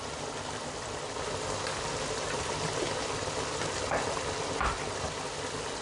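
Chicken pieces sizzling and bubbling steadily in oil and their own juices in a pot. Two short sharp knocks come about three and a half and four and a half seconds in.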